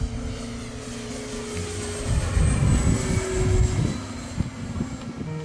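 Radio-controlled model Spitfire's motor and propeller whining on a close low pass, growing louder to a peak about two and a half to three and a half seconds in, then dropping in pitch as it goes by.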